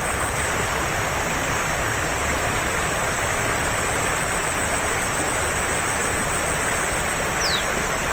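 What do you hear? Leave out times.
Riverside outdoor ambience: a bird gives two runs of short, quick descending whistles over a constant hiss and a high, pulsing insect trill.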